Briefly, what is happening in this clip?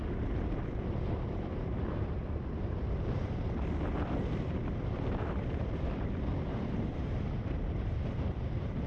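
Wind buffeting the microphone of a camera riding on a moving motorbike: a steady, loud, low rumble with no breaks.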